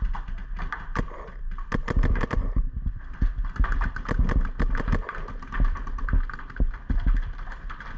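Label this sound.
paintball marker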